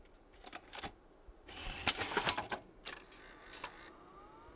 Sound effects > Other mechanisms, engines, machines
U-Matic recorder insert & eject
Sound of a Sony BVU-950P accepting, threading, unthreading and finally ejecting a U-Matic SP video cassette. The sound features inserting the cassette in, the VTR then accepting the cassette and threading it. Shortly after the eject button is pressed, the VTR begins unthreading the tape and ejecting the cassette, then the cassette being taken out of the compartment. Recorded with the Zoom H1n.
broadcast, cassette, eject, insert, lace, machine, machinery, mechanical, motor, player, recorder, sony, SP, tape, thread, threading, U-Matic, unlace, unthread, VCR, vhs, VTR